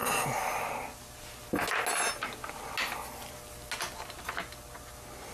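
Small metal tools and test probes clinking and tapping on a workbench: a short rustle at the start, a cluster of sharp metallic clinks about two seconds in, then a few lighter single ticks.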